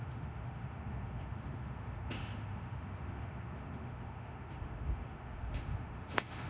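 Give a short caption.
A driver striking a golf ball on a tee shot.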